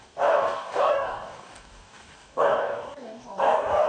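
A dog barking four times: two barks in quick succession, a pause, then two more.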